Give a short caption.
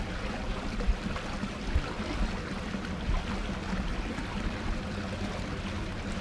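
Small rock waterfall spilling into a garden pond, a steady splashing flow of water.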